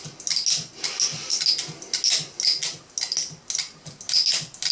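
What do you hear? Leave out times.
Turquaz speargun camera mount's locking mechanism clicking as it is locked and released over and over in a durability test.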